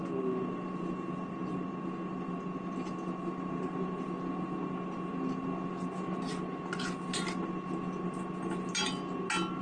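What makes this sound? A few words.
wok and spatula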